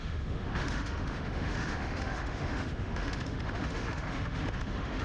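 Mountain bike descending fast on a dirt singletrack: wind rushing over a helmet-mounted camera's microphone, mixed with the tyres rolling on dirt and short rattles from the bike over bumps.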